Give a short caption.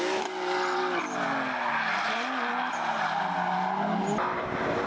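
Drift cars sliding sideways with their engines revving up and down and tyres screeching on the asphalt. The sound changes abruptly several times, jumping from one car's run to another.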